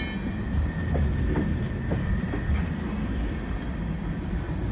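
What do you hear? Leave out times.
Tank cars of a Union Pacific freight train rolling past close by: a steady heavy rumble of steel wheels on rail, with irregular sharp clanks.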